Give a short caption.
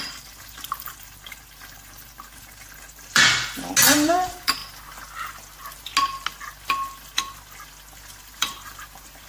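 A metal spoon stirring a flour and sour-cream thickening mixture in a ceramic bowl, with light clinks and scrapes against the bowl.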